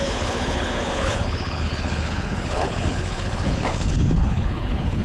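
Outdoor construction-site background: a steady low rumble with a few sharp knocks, and a heavier thump about four seconds in.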